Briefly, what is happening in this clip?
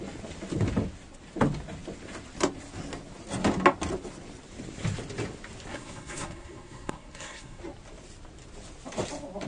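Dry rabbit feed poured from a plastic pot into a metal hopper feeder.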